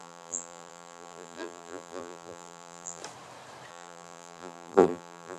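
Hand-operated hydraulic pump being worked to prime a pressure-test rig: faint clicks, a short high squeak about every two and a half seconds, and one louder knock about four and a half seconds in.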